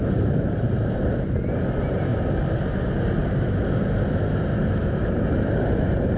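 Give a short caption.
Bajaj Pulsar 200NS single-cylinder engine running as the motorcycle is ridden along the road, with wind rushing over the microphone.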